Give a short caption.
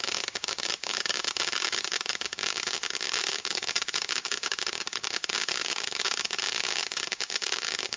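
Winda P3084 'Bad Boys' firework fountain crackling densely and without a break, its crackling chrysanthemum mine throwing off a rapid stream of small pops.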